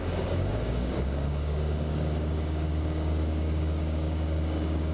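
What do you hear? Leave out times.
Cessna 152's four-cylinder Lycoming piston engine and propeller heard from inside the cabin, running steadily.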